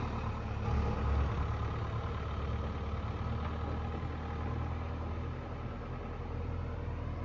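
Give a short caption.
JCB 3DX backhoe loader's diesel engine running steadily.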